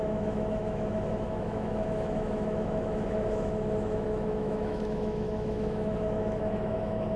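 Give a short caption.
A 1997 Poma high-speed detachable quad chairlift terminal running: a steady mechanical whine of several held tones over a low hum. The uploader takes it for the lift running at full line speed, 1100 feet per minute.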